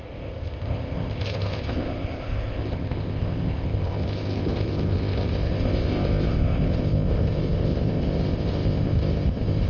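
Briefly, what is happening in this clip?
Wind and road noise rushing over the microphone of a camera riding on a moving vehicle.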